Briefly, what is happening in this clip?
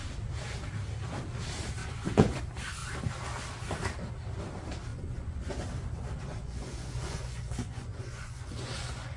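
Rustling, creaking and knocks of a vinyl upholstery cover being worked down over seat foam by hand.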